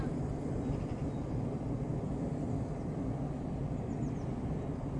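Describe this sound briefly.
Low steady rumble of an NS ICM (Koploper) electric train pulling slowly into the platform.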